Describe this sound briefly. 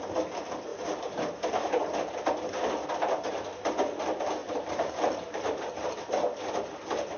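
Hoover Dynamic Next front-loading washing machine drum turning during a wash cycle, the laundry tumbling and dropping with many soft thuds.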